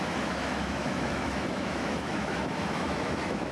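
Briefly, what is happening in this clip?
A long freight train of rail tank wagons rolling steadily past at close range, its wheels running over the rails.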